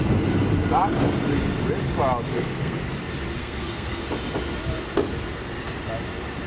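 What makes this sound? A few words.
cable car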